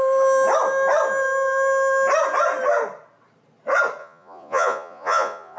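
A dog howls once, holding a single pitch for about three seconds, then after a short pause barks in a quick run of about two barks a second.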